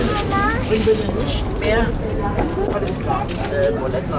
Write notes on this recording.
flower market stall, the city, the country & me: february 15, 2014